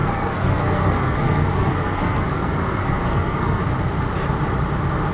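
Steady riding noise from a motorcycle on a wet road: the engine running at an even cruise, with road and wind noise.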